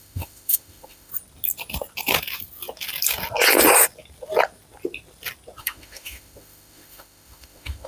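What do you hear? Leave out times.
Close-miked chewing of rice and fried egg.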